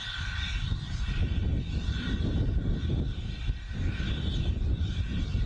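Steady hiss and low rumble from a standing steam locomotive, BR Standard Britannia Class 4-6-2 no. 70000 'Britannia', in steam.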